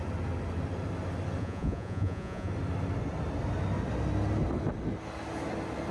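Steady engine hum and road noise of a moving vehicle, heard from on board, with a brief dip about five seconds in.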